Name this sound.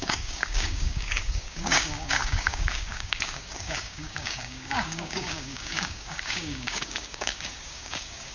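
footsteps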